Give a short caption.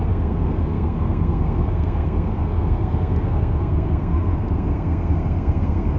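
Diesel locomotive engine running steadily, a loud, even low hum.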